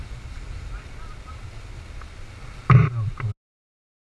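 Low rumble of wind on the microphone, then about three seconds in a man's voice gives a brief loud call or grunt that is cut off abruptly into silence.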